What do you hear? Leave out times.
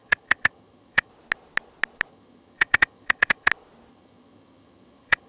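Smartphone on-screen keyboard key-press clicks as a message is typed letter by letter.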